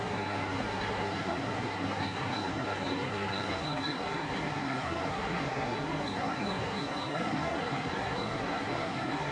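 Exceline portable air conditioner running, a loud steady fan-and-compressor hum; a low part of the hum drops out about three and a half seconds in.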